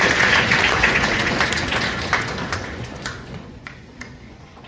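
Audience applauding, a dense patter of many hands that dies away over a few seconds to a few scattered claps.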